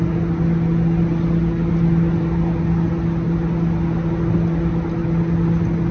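Steady machine hum: a low drone with a higher tone above it, over an even rushing noise.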